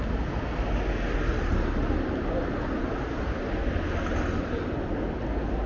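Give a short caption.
Busy city street: cars driving past close by with people talking nearby.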